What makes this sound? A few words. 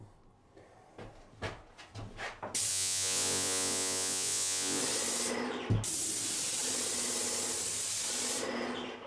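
paint sprayer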